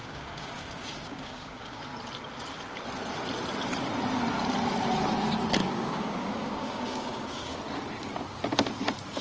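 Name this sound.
car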